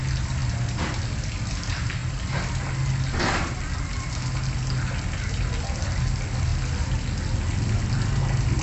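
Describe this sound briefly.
Steady hissing background noise over a low hum.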